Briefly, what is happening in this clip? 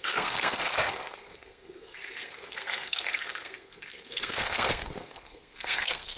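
Large fresh leaves lining a woven basket rustling and crinkling as crisp fried chicken drumsticks are pressed in among them.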